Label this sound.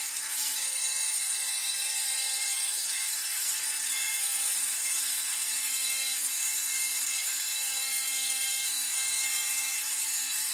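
angle grinder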